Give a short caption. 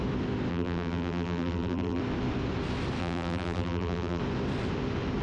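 Trophy truck engine running at high, nearly steady revs at speed on a dirt road.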